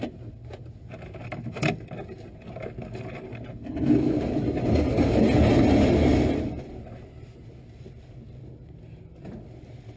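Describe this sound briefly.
Glider's ground roll on a rough dirt strip during an aerotow takeoff: a steady low drone from the tow plane's engine ahead, with many short knocks and rattles from the airframe.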